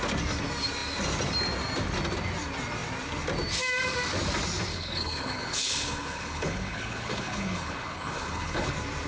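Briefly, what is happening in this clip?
Front-loading garbage truck's engine running and revving up several times as its hydraulics work, with several sharp hisses of air from the air brakes.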